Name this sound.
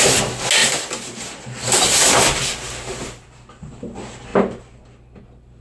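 wallpaper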